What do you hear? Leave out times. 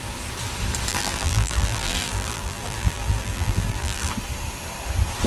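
Uneven low rumble of wind buffeting the microphone outdoors.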